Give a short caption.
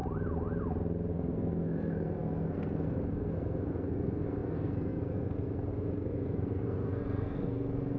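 Sport motorcycle engine running steadily at low road speed, heard from the rider's seat.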